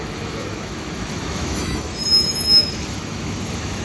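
City street traffic noise, with a brief high-pitched squeal a little over two seconds in.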